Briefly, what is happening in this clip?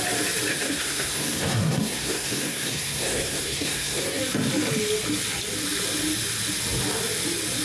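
Bathroom sink tap running steadily, the water coming on abruptly and splashing into the basin.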